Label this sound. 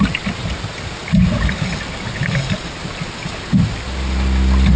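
boat hull water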